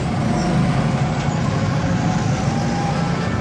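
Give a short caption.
Several go-kart engines running as karts circle the track, with engine notes rising and falling.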